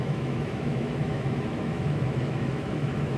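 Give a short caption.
Steady low hum with an even hiss, the sound of a room's ventilation or air handling running.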